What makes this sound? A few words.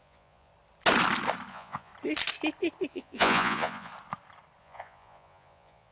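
pistol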